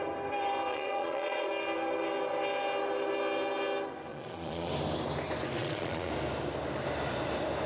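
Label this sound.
train horn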